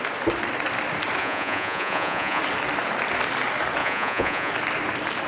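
Members of parliament applauding in the plenary chamber, a steady patter of many hands that eases off slightly near the end.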